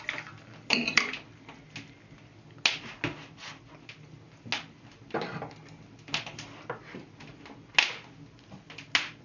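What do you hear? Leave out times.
Metal clinks and knocks of an iron hook and pot, and a cloth-wrapped pudding set into a ceramic bowl.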